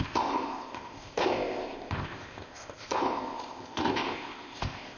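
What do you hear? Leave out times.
Tennis ball hit back and forth in a rally.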